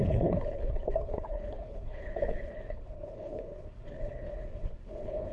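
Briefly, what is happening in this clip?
Muffled underwater sound picked up through a GoPro Hero's waterproof housing as it is moved through a river: water gurgling and rushing past the housing.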